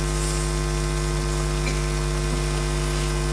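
Steady low electrical mains hum with several overtones, unchanging throughout.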